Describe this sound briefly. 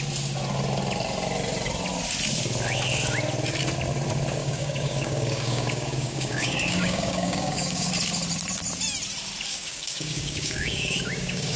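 African elephants rumbling and roaring together in long, low, overlapping calls: the excited chorus of a family group around a mating, known as mating pandemonium.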